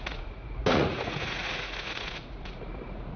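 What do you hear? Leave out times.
Tornado Power 70-shot fireworks cake firing.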